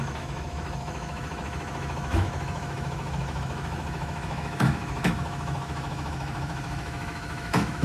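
Electric lift motor lowering a KZ Venom toy hauler's power fold-down garage chairs, running with a steady hum. A few sharp knocks come from the mechanism, the loudest about five seconds in and again near the end. The motor cuts off suddenly at the end as the chairs reach the bottom.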